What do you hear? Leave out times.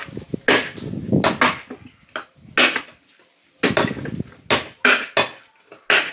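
Dry firewood logs and branches knocking and clattering as they are picked up, broken and tossed onto a pile.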